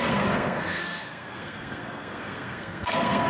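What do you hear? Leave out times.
31.5 kJ drop die forging hammer forging a hot steel billet.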